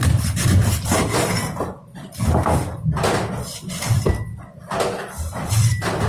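Cleaver cutting into raw chicken wings on a wooden chopping board: irregular knocks and short scrapes of the blade against the board, with two sharper knocks near the middle.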